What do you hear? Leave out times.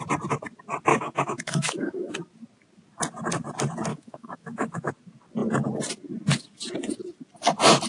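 Pencil scratching on lined notebook paper in short, irregular strokes with brief pauses between them, as a sketch is drawn.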